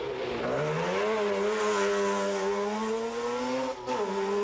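Rotary-engined four-wheel-drive Mazda rally car at full throttle: the engine revs rise about a second in and hold high, with a brief lift near the end before it pulls again.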